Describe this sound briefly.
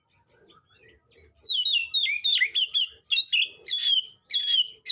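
Oriental magpie-robin (kacer) singing loudly in fighting mode.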